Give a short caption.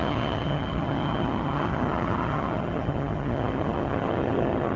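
A McDonnell Douglas MD-80-series airliner's tail-mounted engines running as the jet rolls along the runway. It makes a steady, loud rumble.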